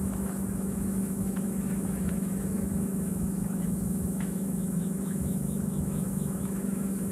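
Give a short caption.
Flies buzzing steadily close to the microphone around fish carrion.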